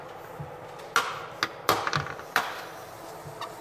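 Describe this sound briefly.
Plastic diffuser cover being pressed up into an aluminium LED-strip channel under a cabinet, snapping into place.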